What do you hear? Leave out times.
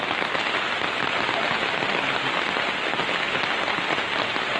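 Steady rain: a dense, even hiss of countless falling drops.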